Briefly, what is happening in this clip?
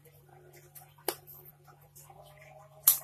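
Scissors snipping twigs and leaves off a potted mulberry while it is pruned.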